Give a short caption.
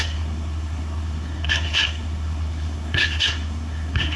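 A lemon being zested on a flat stainless-steel hand grater: short rasping scrapes in quick runs of two to four strokes, with pauses between runs, over a low steady hum.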